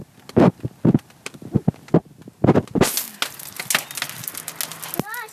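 Wood fire crackling and popping in a stone fireplace, coming in about two and a half seconds in as a steady hiss dotted with quick sharp pops. Before it, a few short knocks.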